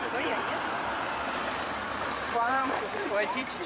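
Steady road-vehicle noise from the street, with a voice cutting in briefly a little past halfway through.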